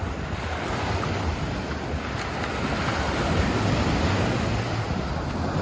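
Small ocean waves breaking and washing up a sandy beach, the surf swelling louder toward the middle. Wind buffets the microphone with a low rumble underneath.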